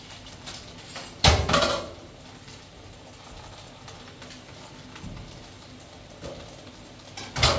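Two sharp knocks about six seconds apart over a low steady background; the first is followed by a brief clatter.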